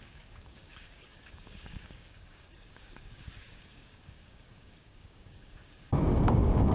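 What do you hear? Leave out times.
Water rushing and splashing along a sailboat's hull as it sails, fairly faint.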